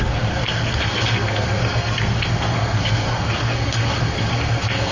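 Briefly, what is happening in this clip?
Close-up eating sounds of two people eating with their hands: scattered small wet clicks and smacks of chewing, over a steady low hum.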